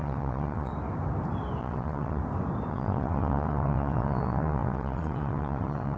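Steady low background rumble with a few faint, short bird chirps.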